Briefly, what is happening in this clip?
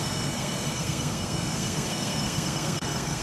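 Jet engines of Blue Angels F/A-18 Hornets running on the flight line: a steady roar with high, steady turbine whines.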